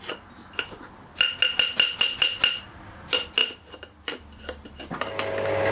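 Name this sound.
drill press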